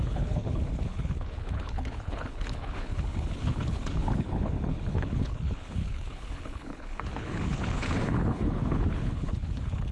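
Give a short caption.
Wind rumbling on the microphone of a chest-mounted camera on a mountain bike moving along a rocky trail, with the clatter of tyres and bike over rocks and roots. The noise surges and eases with speed throughout.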